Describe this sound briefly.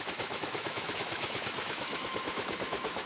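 Kaman K-1200 K-MAX helicopter's intermeshing twin rotors beating in a rapid, even chop, over a steady high whine from its turboshaft engine.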